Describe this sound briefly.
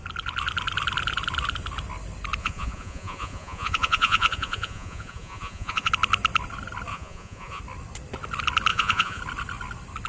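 Frogs calling faintly.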